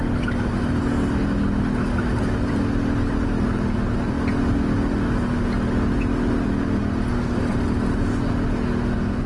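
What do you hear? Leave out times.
Airbus A380 engines and runway rumble during the takeoff run, heard from inside the cabin.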